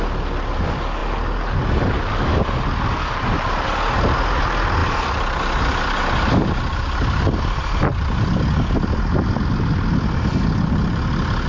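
Twin-steer crane truck's diesel engine running close by as the truck manoeuvres with its load. A couple of sharp knocks come about halfway through.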